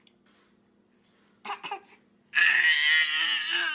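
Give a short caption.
Baby crying in protest at having its pacifier taken.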